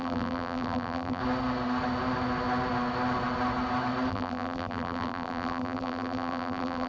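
Bug drone's propellers and motors whining at a steady pitch in flight, with rough wind noise underneath.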